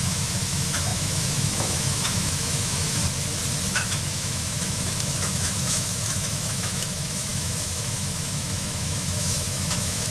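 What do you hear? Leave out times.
Beef cubes sizzling steadily on a hot iron griddle plate, with a few faint ticks over a steady low hum.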